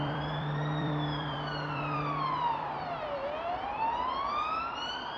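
Emergency-vehicle siren on a slow wail. It climbs to its highest pitch about a second in, falls to its lowest about three and a half seconds in, then climbs again.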